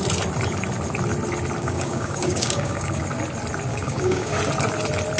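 Chicken curry gravy bubbling at a steady simmer in a metal kadai, with two brief sharper noises about half a second and two seconds in.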